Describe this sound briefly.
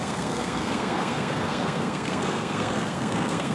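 Steady outdoor street noise: wind buffeting the microphone over the hum of distant road traffic.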